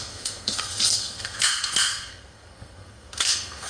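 Two sharp clicks about half a second apart near the middle, typical of a utility lighter's igniter being pressed to heat seal a ribbon end, among softer handling sounds.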